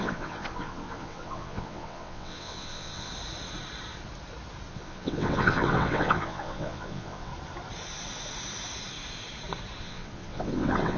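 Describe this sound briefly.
Scuba diver breathing through a regulator.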